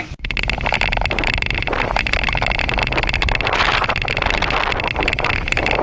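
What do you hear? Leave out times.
Bicycle rolling along a paved path, with a steady dense clatter of the bike rattling over the paving and a low rumble beneath.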